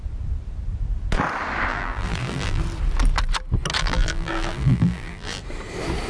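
A single shot from a Ruger American Rimfire bolt-action .22 LR rifle, a sharp crack about a second in. About a second later comes a quick run of metallic clicks as the bolt is worked to eject the spent case and chamber the next round.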